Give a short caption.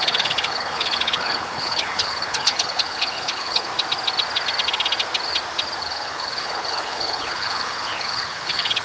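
Outdoor wildlife chorus.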